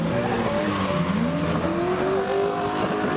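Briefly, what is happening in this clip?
V8-engined BMW E30 drift car revving hard, its pitch rising and falling again and again as the throttle is worked through the drifts, with tyres squealing and skidding.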